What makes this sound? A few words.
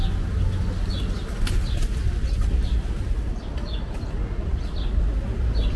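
bird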